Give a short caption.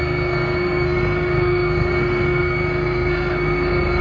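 Helicopter engines and rotor running steadily on the approach to land, heard inside the cabin: a constant drone with several high, steady whining tones over a low, rhythmic throb.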